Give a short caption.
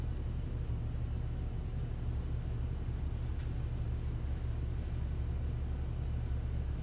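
2005 New Flyer D40LF city bus's Cummins ISL diesel and Allison B400R automatic drivetrain, heard from inside the cabin.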